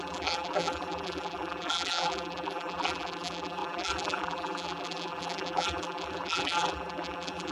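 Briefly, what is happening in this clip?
Batter of semolina and curd being mixed by hand in a stainless steel bowl.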